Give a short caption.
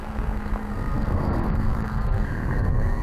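Engine of a large radio-controlled Ryan STA scale model plane in flight, a droning note that rises and falls in pitch as the plane moves about and the throttle changes.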